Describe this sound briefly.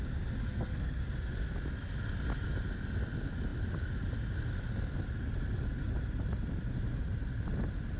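Honda NC750X motorcycle riding at a steady pace: its parallel-twin engine runs as a low, even drone under a steady rush of wind on the microphone.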